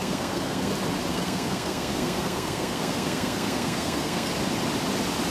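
Steady rush of river water pouring into a wooden tub and churning in a whirlpool: a water-powered natural washing machine running, its flow set by a wooden gate lever.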